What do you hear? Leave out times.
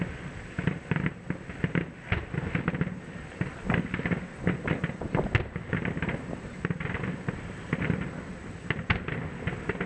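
Aerial fireworks shells bursting in quick succession: a dense, unbroken run of bangs and crackles.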